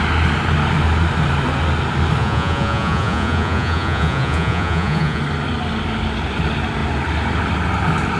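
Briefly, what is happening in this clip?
Diesel railcar train running along the track with a steady low engine drone that slowly fades as it pulls away.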